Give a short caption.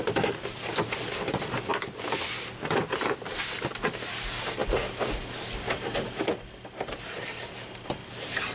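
Rear cover of a Dell Optiplex 9020 all-in-one computer being fitted back on by hand: the panel rubs and scrapes against the chassis, with irregular clicks and knocks as it is pressed down into place.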